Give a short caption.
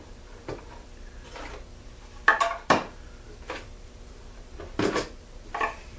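Small metal and plastic parts clinking and clattering as hands rummage through a plastic bucket of parts, with irregular sharp knocks.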